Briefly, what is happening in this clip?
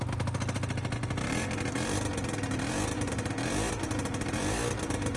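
Peugeot Jetforce scooter's two-stroke engine running through a Tecnigas RS2 expansion-chamber exhaust.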